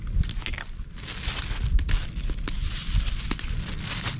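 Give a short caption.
Thin clear plastic bag crinkling and rustling as it is handled and held open, with quick sharp crackles.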